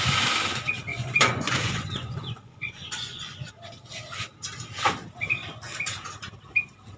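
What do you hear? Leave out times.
Small birds in an aviary.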